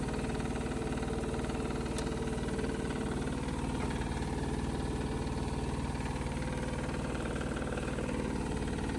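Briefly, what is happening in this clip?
Star JRB0710 self-propelled baler's engine running steadily.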